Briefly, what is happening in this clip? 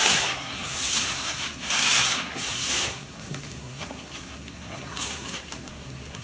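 Soap-soaked sponge squeezed and wrung by hand in a sink of foamy water.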